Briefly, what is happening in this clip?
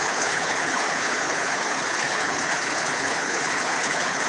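Heavy rain falling steadily: an even, unbroken rush of rain with no let-up.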